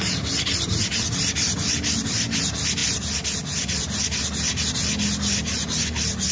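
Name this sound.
sanding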